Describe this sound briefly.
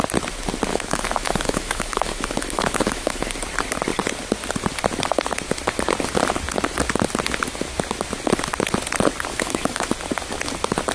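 Light rain pattering: a steady scatter of irregular drops ticking close by.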